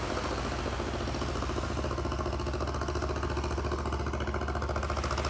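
An engine running steadily with a rapid, even chugging pulse.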